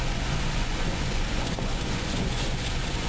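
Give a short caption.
Tropical-storm wind and heavy rain heard from inside a car: a steady rush of wind and rain against the car, with a low rumble underneath.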